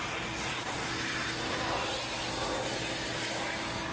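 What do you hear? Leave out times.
Corded electric leaf blower running steadily, its motor whining under a loud rush of air through the long nozzle as it blows into a pickup's engine bay.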